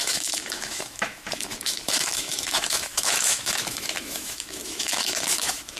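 Foil wrapper of a Pokémon card booster pack being torn open and crinkled by hand, in irregular crackling bursts, loudest at about two, three and five seconds in.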